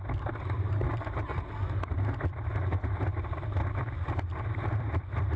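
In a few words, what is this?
water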